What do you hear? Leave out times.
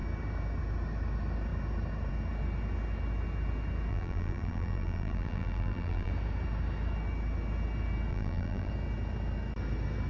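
Helicopter heard from inside the cabin in flight: a loud, steady rumble from the engine and rotor with a few thin, steady high whines over it.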